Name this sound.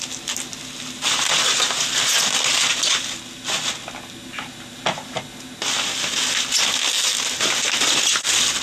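plastic wrap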